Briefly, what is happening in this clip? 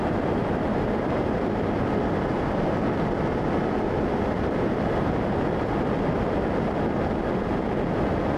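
Skyshadow S800 flying wing in cruise, heard from its onboard camera: steady rushing airflow over the microphone with the faint whine of the electric motor and propeller running at a constant throttle.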